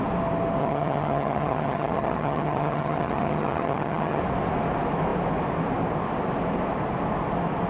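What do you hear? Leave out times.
Tokyo Metro 10000 series subway train running at speed in the tunnel, heard from inside the car: a steady rumble and rail noise.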